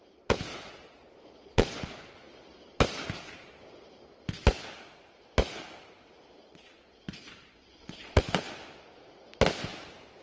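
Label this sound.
fireworks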